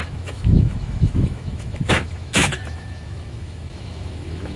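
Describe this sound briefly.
Tools being loaded into an enclosed cargo trailer: irregular knocks and clanks of handles and equipment against the trailer, over a low steady rumble.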